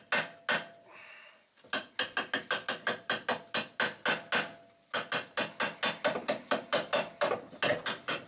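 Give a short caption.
A copper hammer tapping the drill motor's steel pivot pin through its mounting holes. It starts with a few separate blows.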